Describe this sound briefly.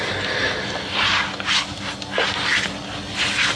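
Hands rubbing and turning wheels of Saint-Nectaire cheese and setting them down on the ripening shelves: irregular scrapes, brushes and soft knocks over a faint steady low hum.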